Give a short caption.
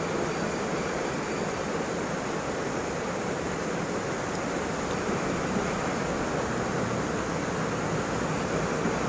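Waterfall rushing.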